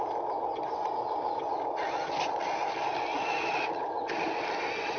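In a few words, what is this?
RC truck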